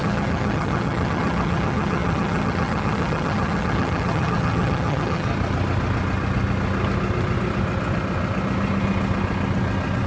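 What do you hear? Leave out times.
Tractor engine idling steadily.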